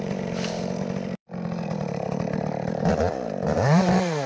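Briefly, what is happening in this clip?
Small two-stroke top-handle chainsaw revving up and dropping back again and again as it cuts into the wood.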